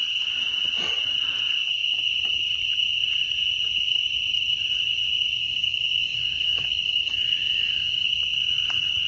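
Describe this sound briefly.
Night insects, such as crickets, trilling in a steady, unbroken high chorus at one pitch.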